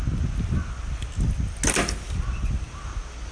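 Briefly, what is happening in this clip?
Low rumbling handling noise and small knocks as bare hands work a raw fish close to the microphone.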